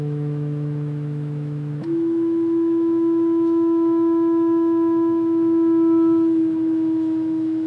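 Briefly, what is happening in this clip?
Clarinet playing long, soft held notes with a very pure tone.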